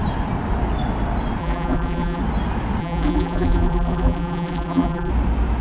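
Road traffic noise at a busy junction, a steady low rumble, with a series of short high chirps roughly once a second and a few brief wavering whines in the middle.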